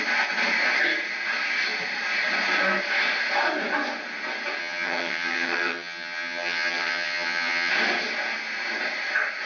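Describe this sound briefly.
Indistinct, muffled voices over a steady hiss, with scattered short knocks.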